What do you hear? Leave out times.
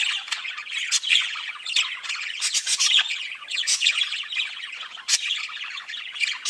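A flock of budgerigars chattering, with many short chirps and squawks overlapping without a break.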